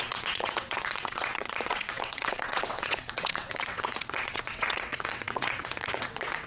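Audience applauding, many hands clapping irregularly and without a break.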